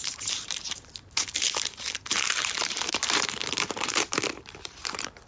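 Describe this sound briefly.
A foil-lined hockey card pack wrapper being torn open and crinkled by hand.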